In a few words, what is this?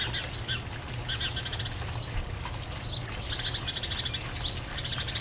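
bird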